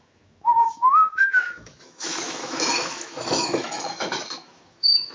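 Whistling: three short notes early on, each gliding up and down in pitch. Then comes a rough, hissing scrape lasting about two seconds, and a brief high-pitched squeak near the end.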